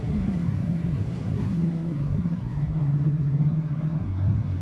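Refrigerator fan motor running with a steady low hum, its deeper tone growing stronger about four seconds in.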